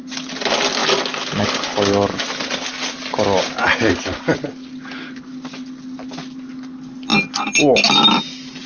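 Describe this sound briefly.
Voices murmuring without clear words over a steady low hum.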